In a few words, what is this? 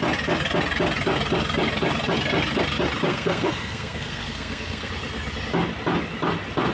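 spray gun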